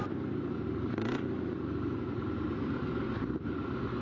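Truck engine running loud and revving, with a short burst of noise about a second in.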